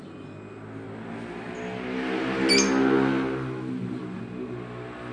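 A motor vehicle passes by: its engine sound grows louder, peaks about three seconds in, then fades away. A bird gives one short chirp near the peak.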